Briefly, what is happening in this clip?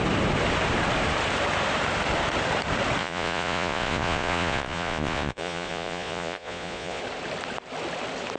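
Floodwater rushing across a road: a loud, steady rush with a deep rumble.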